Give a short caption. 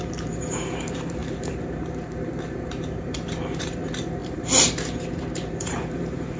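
A few light clicks of cutlery against a plate while eating.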